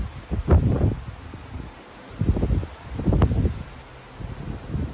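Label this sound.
wind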